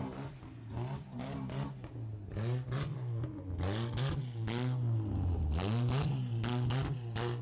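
Chevrolet S10 pickup's engine revved repeatedly, its pitch climbing and dropping with each blip, with sharp cracks between the revs that are loudest from about the middle of the stretch on.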